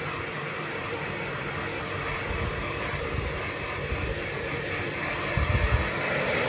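Handheld hair dryer blowing steadily on its low heat setting, drying a dog's wet fur; it grows a little louder about five seconds in as it swings closer.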